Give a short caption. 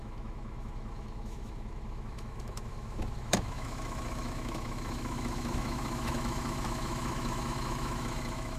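Scania truck's diesel engine idling, heard from inside the cab.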